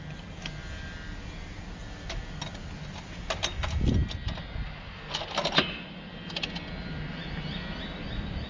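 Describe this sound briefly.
Metal parts clicking and clinking as an aluminium air-filter base plate is handled and fitted over velocity stacks on individual throttle bodies.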